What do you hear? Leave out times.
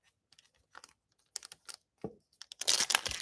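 A 2021 Panini Prizm Draft Picks trading-card pack's shiny foil wrapper being torn open by hand. A few light clicks come first.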